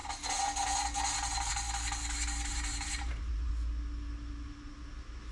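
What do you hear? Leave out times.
Valve being lapped into its cylinder-head seat with carborundum grinding paste, the suction stick spun back and forth to give a gritty rasping scrape.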